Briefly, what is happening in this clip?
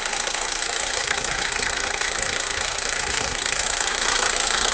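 Ford Transit Mk6 2.4 Duratorq diesel engine running with timing chain noise. The chain is worn and due for replacement.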